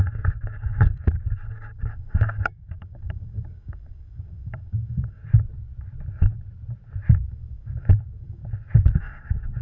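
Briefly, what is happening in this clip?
Wind buffeting the microphone and water moving around a small boat make a steady low rumble.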